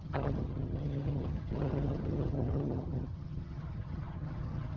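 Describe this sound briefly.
Heavy wind noise buffeting the microphone of a camera mounted on a horse out riding: a loud, steady rumbling rush.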